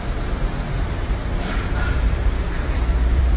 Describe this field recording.
Cooking, Sony PCM D50 + Soundman OKM II